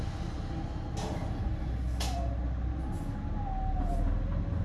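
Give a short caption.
KiHa 350 diesel railcar's engine running as it rolls slowly toward a station.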